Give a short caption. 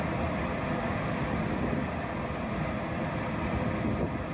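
DB Class 401 ICE 1 power car standing at the platform with its cooling fans and auxiliary machinery running: a steady hum with several held tones over an uneven low rumble.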